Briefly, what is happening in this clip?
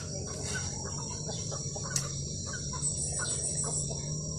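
Chickens clucking and birds chirping in short scattered calls over a steady high drone of insects, with a few sharp clicks.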